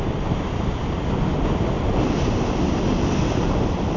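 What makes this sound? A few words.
wind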